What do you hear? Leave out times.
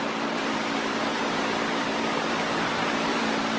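Steady hum and hiss of shipboard ventilation and machinery.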